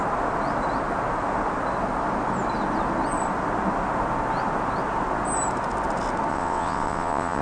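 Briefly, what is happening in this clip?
Small birds giving short, high chirps now and then, scattered through the whole stretch, over a steady low rushing background noise.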